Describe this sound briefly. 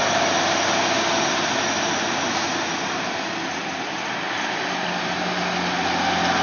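Roadside traffic: trucks, cars and motorcycles passing one after another.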